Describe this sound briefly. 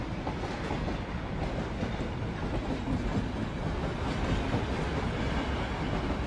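Continuous rumble and irregular clatter of a moving train.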